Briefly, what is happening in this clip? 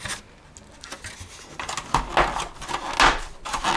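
Plastic cake tray and its lid being handled and closed: plastic crinkling and rattling.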